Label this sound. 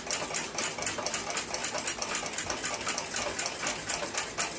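clock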